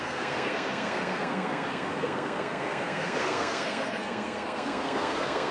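Steady rushing outdoor ambience: an even hiss with no distinct events.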